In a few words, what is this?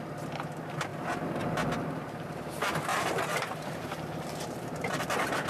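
truck engine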